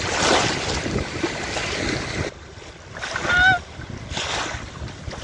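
Wind on the microphone and choppy lake water lapping in the shallows. After an abrupt drop in level, a single short pitched call about three seconds in, the loudest sound in the stretch.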